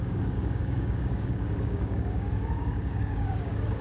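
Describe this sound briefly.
Diesel engines of a Komatsu HB205-1 hybrid excavator and a dump truck running steadily while the excavator digs and loads, with several rising-and-falling whines and two sharp knocks.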